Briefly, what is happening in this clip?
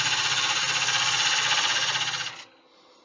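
A turning tool cutting a wet monkey puzzle bowl blank spinning on a Laguna 1836 wood lathe, with a fast, even pulsing from the rotating blank.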